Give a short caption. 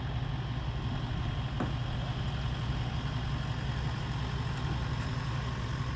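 Toyota Land Cruiser 79 series four-wheel drive's engine running steadily at low revs.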